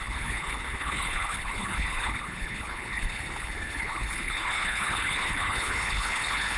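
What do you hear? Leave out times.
Steady rush of wind and road noise on a bicycle-mounted camera's microphone while riding in city traffic.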